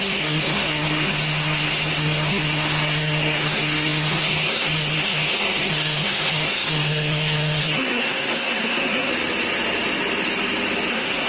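Ribbon blender running as it mixes milk powder: a steady mechanical drone with a low hum and a high hiss. About two-thirds of the way through, the low hum stops and the running noise gets a little quieter.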